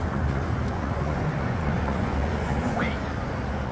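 Steady road-traffic noise from cars passing through the intersection. About three seconds in, the Polara N4 accessible pedestrian push button's speaker says a short "wait".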